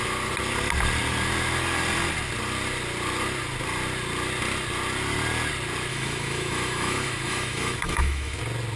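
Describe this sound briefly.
ATV engine running steadily as the quad wades through deep water.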